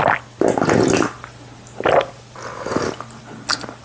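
Sipping spicy jjamppong broth straight from the bowl: about four short slurps and swallows with brief pauses between them.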